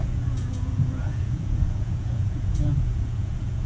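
A steady low hum in the workshop, with a few light clicks as small chainsaw oiler parts are handled, twice close together under a second in and once more near three seconds.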